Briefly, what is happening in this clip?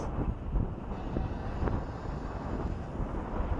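Wind buffeting the microphone of a camera on an electric mountain bike ridden at speed, a steady gusty rumble.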